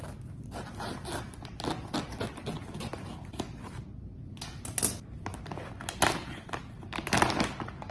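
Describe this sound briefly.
Scissors snipping through the top of a plastic bag, with the plastic crinkling and rustling as it is handled.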